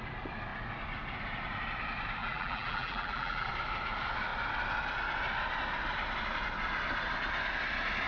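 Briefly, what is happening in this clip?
Steam locomotive 35028 Clan Line, a rebuilt Merchant Navy class Pacific, approaching and passing at speed with a train of Pullman coaches.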